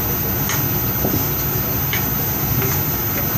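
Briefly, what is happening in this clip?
Wooden rolling pin rolling out a ball of bread dough on a floured mat.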